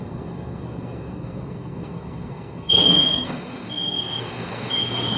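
Steady low hum inside a stopped CSR Zhuzhou 'AMY' LRT car. About three seconds in, the doors open with a sudden rush of noise, and the door beeper starts: short high beeps about once a second.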